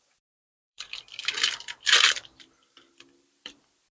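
Block of cheddar cheese rubbed down a stainless steel box grater over a metal bowl: a few rasping strokes starting about a second in, the loudest two close together, followed by some lighter scrapes and ticks.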